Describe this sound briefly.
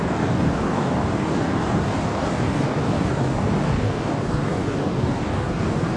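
Steady rush of wind and sea water from a small boat under way, with wind buffeting the microphone.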